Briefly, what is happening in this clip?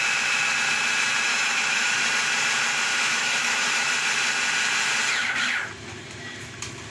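Electric hand blender on a jug attachment running steadily with a high motor whine, blending a thick banana and milkshake mix.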